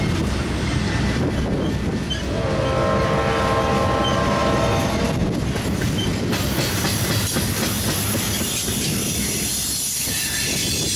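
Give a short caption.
Double-stack intermodal freight cars rolling past on the rails: a continuous rumble of steel wheels on track.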